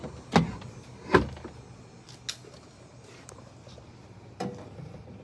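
Sharp clicks and knocks of a pickup truck's chrome side mirror and fuel filler door being handled by hand. Two loud knocks come about a second apart near the start, and a few lighter clicks come near the end.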